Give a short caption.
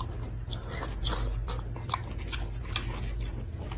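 Close-miked chewing and wet mouth sounds of a person eating rice and vinegar-stewed salmon head by hand, with many small clicks over a steady low hum.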